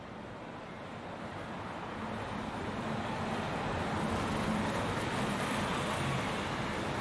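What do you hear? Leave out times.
A road vehicle driving past close by.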